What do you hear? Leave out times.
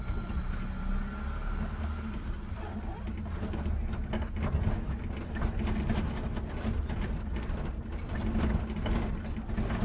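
Car engine running at low speed, heard from inside the cabin while driving on an unpaved road.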